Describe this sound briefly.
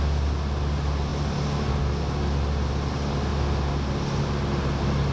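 Piston engine and propeller of a light single-engine airplane in flight, heard inside the cabin as a loud, steady drone with a constant low hum.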